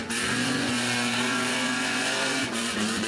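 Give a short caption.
Holden VN Commodore's 3.8-litre Buick V6 held at high revs in a burnout. The revs drop and climb back a few times over the steady hiss and squeal of the spinning rear tyres.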